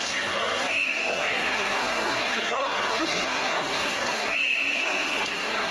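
Two short whistle blasts on one steady high pitch, the first about half a second in and the second, longer one near the end, over constant crowd chatter echoing in a large sports hall.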